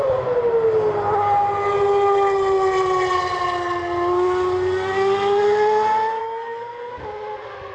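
Toro Rosso Formula 1 car's V6 turbo-hybrid engine howling as the car passes close by. The note sinks in pitch through the middle and climbs again as it accelerates away, then fades over the last couple of seconds.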